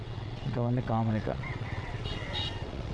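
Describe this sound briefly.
Motorbike engine idling with a steady low rumble.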